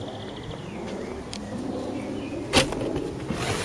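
Handling noise of a cardboard box with newspaper packing: a sharp click, then a short rustle of paper and a dull knock as the box is opened.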